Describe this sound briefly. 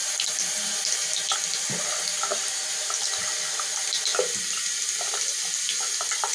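Thin stream of tap water running steadily from a brass faucet into a sink basin, with many small irregular splashes and ticks.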